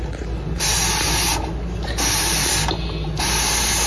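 Three hissing bursts of powdered cleanser shaken from a canister into drinking glasses in a sink.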